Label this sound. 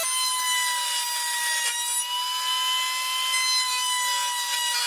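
router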